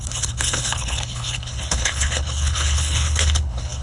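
Light paper handling: a small card slid into a paper envelope pocket in a journal, with scattered rustles and soft taps.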